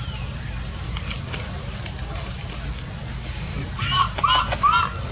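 Baby long-tailed macaque crying with short, arched, high-pitched calls: one at the start, then a quick run of four or five about four seconds in.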